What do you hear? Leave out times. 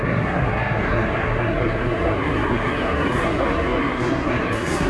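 Elizabeth line Class 345 train running into the station behind platform screen doors.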